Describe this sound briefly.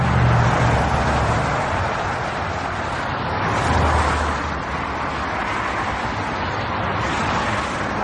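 GRIKEY handheld car vacuum cleaner running with a steady rushing suction and motor hum; the hum changes pitch a few times as the nozzle is loaded against objects and picks them up.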